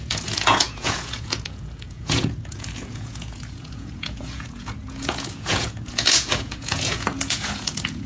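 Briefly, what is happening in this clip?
Hands kneading, stretching and pressing a thick pink slime mixed with small beads, giving irregular sticky crackles, pops and tearing sounds as it pulls apart, with one sharper pop late on.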